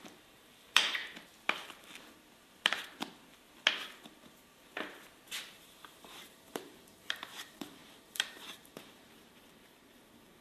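Metal bench scraper chopping down through bread dough and tapping on a stone countertop, a sharp tap roughly once a second, about a dozen times. The taps stop near the end.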